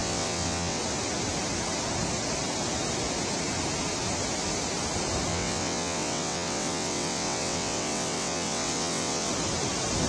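Water rushing steadily through the open spillway gates of a dam, a constant unbroken noise. The gates are releasing the high water built up by heavy rain.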